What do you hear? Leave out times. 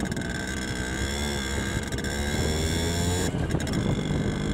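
Simson S50 moped's 50 cc two-stroke single-cylinder engine running under load on a test ride after its holed carburettor float and contact-breaker points were replaced. The engine note climbs.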